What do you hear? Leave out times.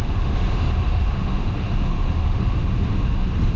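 Steady low rumble of road and engine noise heard from inside a moving car's cabin.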